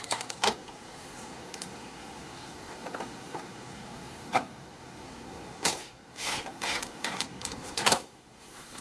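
Cordless drill driving screws into the sheet-metal top plate of a Carrier/Bryant A-frame evaporator coil: scattered sharp clicks and metal clatter, with a run of clicks and short rattles about five and a half to eight seconds in.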